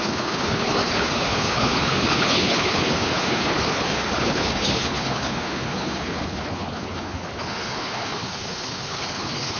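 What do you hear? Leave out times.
City buses running through a terminal, with engine and road noise throughout.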